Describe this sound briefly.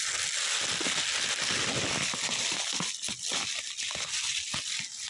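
Crinkly plastic packaging being handled and crumpled, a steady rustle broken by many sharp crackles.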